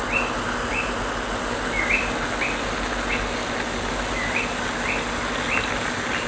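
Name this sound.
bird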